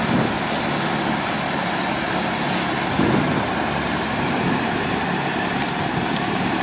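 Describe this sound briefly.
Steady low drone of a harbor tug's diesel engine as it tows a ship.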